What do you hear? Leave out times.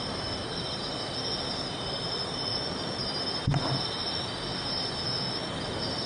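Steady high-pitched insect chorus.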